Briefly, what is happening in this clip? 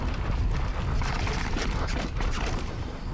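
Mountain bike riding down a dirt trail: tyres rolling over packed dirt and roots and the bike rattling over bumps, over a steady low rumble of wind on the camera's microphone.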